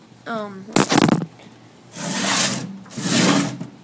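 Handling noise from a desktop computer case being moved: a loud knock with a short rattle about a second in, then two scraping rushes of noise, and a click near the end.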